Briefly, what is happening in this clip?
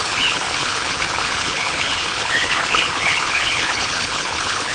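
Steady rain falling, a dense even hiss of drops.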